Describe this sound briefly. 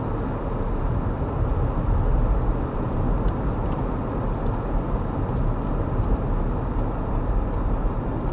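Car driving, heard from inside the cabin through a dashcam's built-in microphone: steady road and engine rumble.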